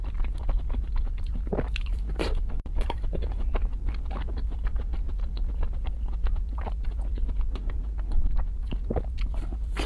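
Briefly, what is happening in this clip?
Close-miked biting and crunchy chewing of a frozen ice cream bar: irregular crisp crunches and wet mouth sounds.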